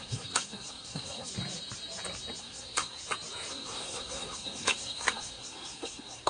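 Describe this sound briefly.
Close-up eating sounds of rice and duck curry eaten by hand: scattered sharp mouth-smacking and chewing clicks.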